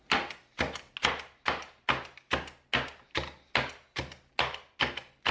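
Vintage spring-loaded stainless steel hand chopper chopping lettuce leaves on a wooden cutting board. Its blades strike down in a steady rhythm of about two chops a second.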